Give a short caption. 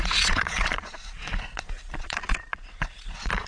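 Loud rumbling and knocking from the camera being handled and carried, with wind buffeting the microphone.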